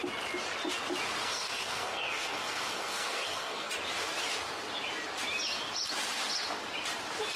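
Outdoor ambience with birds chirping now and then over a steady background hiss, and a few light clicks and knocks.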